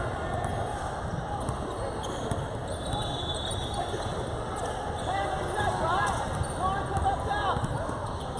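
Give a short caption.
Basketball game sound in a gym: a ball dribbling on a hardwood floor amid scattered shouts from players and spectators, echoing in the large hall.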